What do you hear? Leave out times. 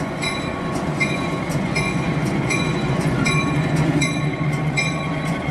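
Richmond Pacific's diesel switcher locomotives, led by the new Knoxville Locomotive Works SE15B, running as they move slowly through the yard.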